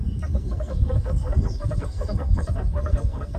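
Chickens clucking in a quick, steady run of short calls, over a low rumble.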